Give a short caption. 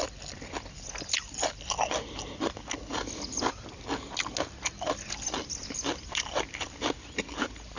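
A man chewing and crunching a meal of rice noodles in green curry with raw vegetables and chicken feet, heard close up: many sharp, irregular crunches.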